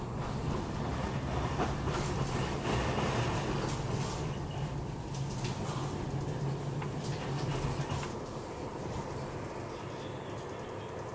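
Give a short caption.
Tram running along its rails.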